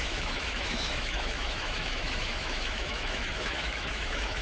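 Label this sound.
noise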